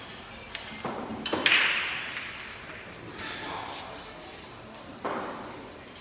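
Three sharp thuds. One comes about a second in, the loudest about one and a half seconds in and ringing on for about a second, and the last about five seconds in.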